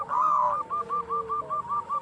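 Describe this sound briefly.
Zebra dove (perkutut) cooing.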